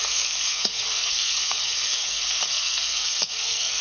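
Tomatoes, green chillies and onions sizzling in hot mustard oil in a karahi, a steady frying hiss. A flat spatula scrapes and knocks against the pan about once a second as the mixture is stirred.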